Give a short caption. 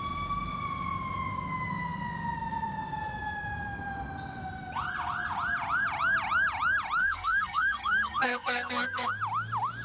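Fire truck sirens.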